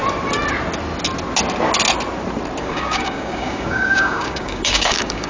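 Irregular clicks and light knocks from handling an antique French mantel clock movement and a steel tape measure laid across its dial, with a louder cluster of clicks near the end.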